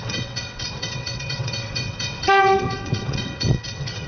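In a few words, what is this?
electric locomotive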